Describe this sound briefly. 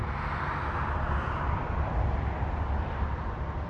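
Ocean surf breaking on a steep sandy beach.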